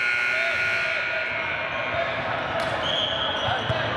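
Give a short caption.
A basketball being dribbled and bounced on a hardwood gym floor during a full-court scrimmage, with players' indistinct shouts and chatter echoing around a large hall.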